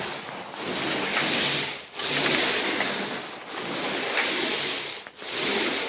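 Paint roller loaded with wall paint rolling up and down a wall in long strokes, spreading the paint out. Each stroke is a steady hiss with a short break where the roller changes direction, about five strokes in all.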